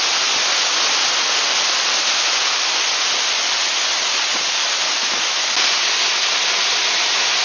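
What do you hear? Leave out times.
Waterfall crashing down a rock face into its pool close by: a steady, unbroken rush of water, strongest in the high hiss.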